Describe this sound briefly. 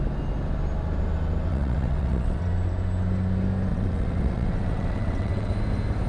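1987 International Paystar dump truck's diesel engine pulling on the road, heard inside the cab.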